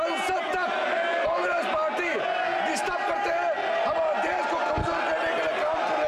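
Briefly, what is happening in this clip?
A man speaking heatedly over several other voices talking at once, a continuous din of overlapping speech in a large chamber.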